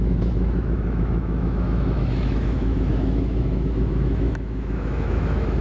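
Kawasaki Ninja sport bike engine idling steadily with traffic passing on the road; a single sharp click comes about two-thirds of the way through.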